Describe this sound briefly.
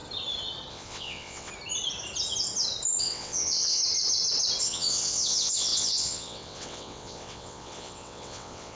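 Forest birds calling.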